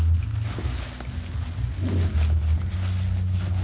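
Black plastic mailing bag crinkling and tearing as a parcel is unwrapped by hand, in a run of short crackles. A steady low hum sits underneath.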